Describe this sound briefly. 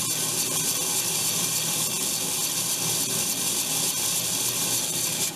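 Band saw running and cutting a wooden board, its blade bent with an S-shaped kink and knocking as it pounds in and out of the cut. The knocking comes from the bent blade, not from a badly adjusted thrust bearing.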